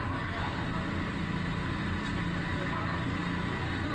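Ambulance engine running steadily under indistinct voices, heard through a computer's speakers.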